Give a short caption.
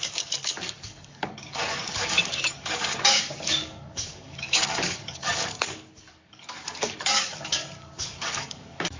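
Steel roller bearing being assembled.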